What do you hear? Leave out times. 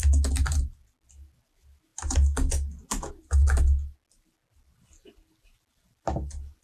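Typing on a computer keyboard: bursts of quick keystrokes separated by short pauses.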